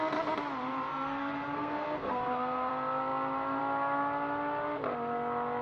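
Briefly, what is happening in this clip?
Lamborghini Huracán LP610-4's V10 idling on the line.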